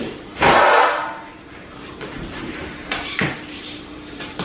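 Kitchen clatter: one loud bang about half a second in that rings on briefly, then a few lighter knocks and taps of utensils and objects set down on the counter.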